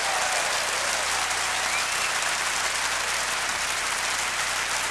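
Concert audience applauding steadily: dense, even clapping from a large crowd.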